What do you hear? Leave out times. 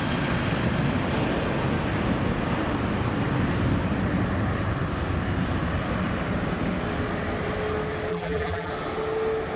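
Jet airliner's engines at takeoff power, a loud broad rumble that fades steadily as the aircraft climbs away.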